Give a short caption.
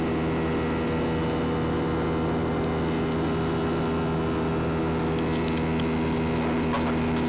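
Jet airliner's engines heard inside the cabin during the climb after takeoff.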